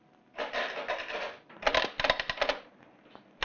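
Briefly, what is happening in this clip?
Bursts of rapid mechanical clicking and rattling, three runs.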